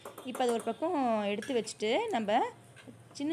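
Stainless steel lid clinking a few times against a small steel pan as it is lifted off, near the start, followed by a woman talking.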